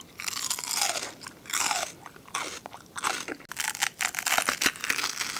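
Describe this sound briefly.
Close-miked crunchy eating.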